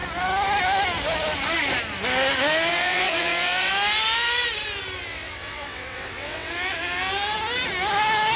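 Kyosho Nitro Tracker RC truck's small nitro glow engine revving as it drives. Its pitch climbs in long sweeps, drops back between them, and peaks three times.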